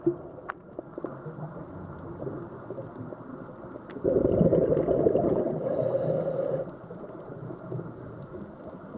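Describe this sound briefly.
A scuba diver's breathing heard underwater.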